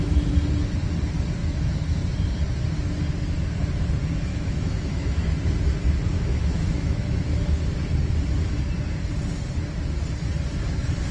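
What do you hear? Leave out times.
Freight train of autorack cars rolling steadily past a grade crossing: a continuous low rumble of wheels on rail, heard from inside a car.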